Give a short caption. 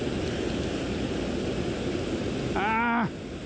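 Steady rushing noise of flowing river water below a weir.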